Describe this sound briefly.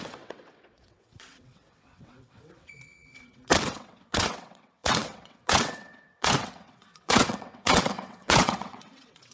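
12-gauge competition shotgun firing on a practical shooting stage.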